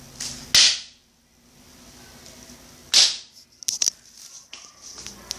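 Handling noise from the recording camera as it is grabbed and moved: two loud sudden knocks with a brief rushing hiss, about half a second in and about two and a half seconds in, then a few lighter clicks.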